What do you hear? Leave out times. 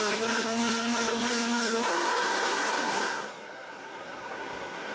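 Electric kitchen mixer grinder running, grinding soaked green gram (moong dal) and rice into dosa batter.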